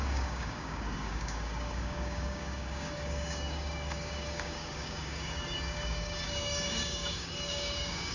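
Street traffic: cars passing on a wet road, a steady low engine rumble with tyre noise, and a faint held whine through most of it.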